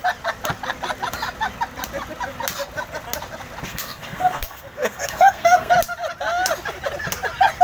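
Open-handed slaps landing on a bare shaved head, sharp and irregular, the loudest about five and a half seconds in. Short high calls rising and falling come between them.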